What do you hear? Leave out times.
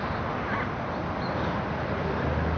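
Distant engine drone in open-air ambience.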